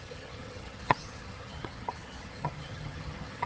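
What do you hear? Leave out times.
Outdoor background ambience.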